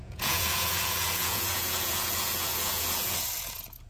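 Milwaukee M12 cordless ratchet running with a 7 mm socket, backing out a screw of a plastic dash panel. It starts about half a second in, runs steadily for about three seconds and winds down, with a couple of clicks near the end.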